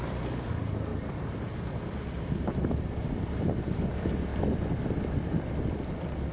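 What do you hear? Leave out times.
An engine running steadily, a continuous low hum with rushing noise over it.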